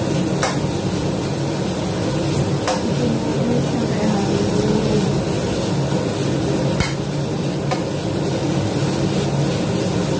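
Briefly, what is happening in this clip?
Sliced onions sizzling as they are stir-fried in a metal wok, with a metal ladle stirring and scraping through them and clacking sharply against the pan a handful of times.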